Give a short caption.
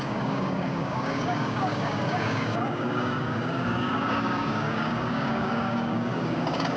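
Engines of several banger racing cars running hard together, their pitches rising and falling in overlapping revs as they race.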